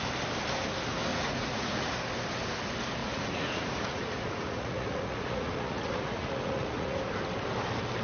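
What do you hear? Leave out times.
Steady rush of water wash and wind with a low engine drone, as heard aboard a moving boat.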